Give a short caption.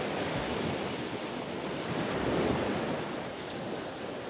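Ocean surf: waves washing in and out.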